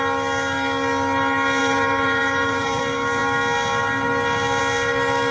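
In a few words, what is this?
train horn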